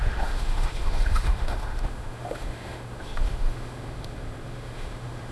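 Wind rumbling on the microphone over water lapping at a boat, with a few faint clicks as a spinning reel is cranked and a fish is reeled in.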